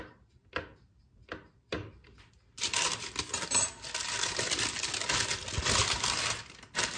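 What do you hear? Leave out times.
Baking paper crinkling and rustling as it is handled over pastry dough in a fluted metal tart pan, with many small clicks and taps.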